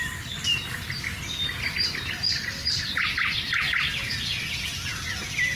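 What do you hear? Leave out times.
Several songbirds singing in a dawn chorus: overlapping chirps and fast, rattling trills of repeated notes.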